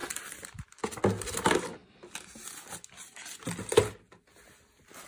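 Clear plastic packaging bags crinkling and rustling in three short bouts as merchandise is handled and packed back into a cardboard box, with a sharp knock in the last bout that is the loudest sound.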